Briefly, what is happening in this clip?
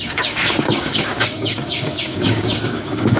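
Pigeons flapping their wings hard in a wire-mesh loft as one is caught by hand, a fast run of wingbeats.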